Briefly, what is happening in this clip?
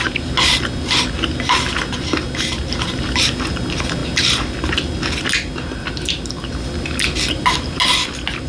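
Close-miked chewing and wet mouth clicks of someone eating egg over rice, mixed with light taps of a wooden spoon and chopsticks on the plate.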